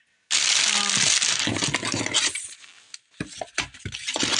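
Paper and packaging rustling as hands rummage in a cardboard shipping box, starting about half a second in and running for about two seconds, followed by a few light knocks.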